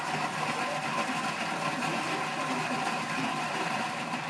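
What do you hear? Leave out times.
Swivel bar stool's seat bearing turning continuously as a dog walks on it, a steady mechanical whirring, with people talking in the background.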